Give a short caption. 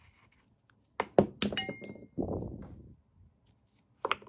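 Hard plastic clicks and clinks as the red timer knob of a Bodum electric coffee grinder is pulled off its shaft and pushed back on, with handling rubs between.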